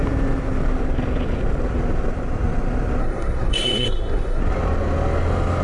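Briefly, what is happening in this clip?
Yamaha R15 V3's single-cylinder engine running as the motorcycle rides through traffic, its pitch rising and falling with speed, under steady wind and road noise.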